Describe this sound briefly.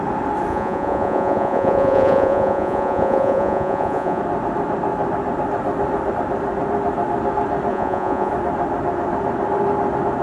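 Singapore MRT train running at speed on elevated track, heard from inside the carriage: a steady motor whine in several tones over the rumble of wheels on rail.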